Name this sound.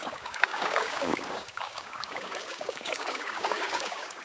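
kayak paddling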